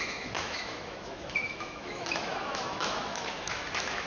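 Badminton rally: several sharp cracks of rackets hitting a shuttlecock, roughly one every half second to a second, with a brief shoe squeak on the court floor about halfway through.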